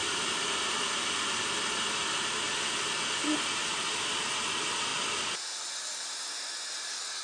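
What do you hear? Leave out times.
Heat gun blowing a steady hiss of hot air into a drill press gearbox casting, drying out the damp, porous casting after degreasing.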